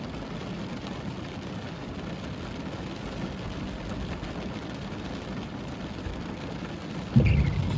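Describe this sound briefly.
Heavy rain drumming steadily on a car's roof and windscreen, heard from inside the car.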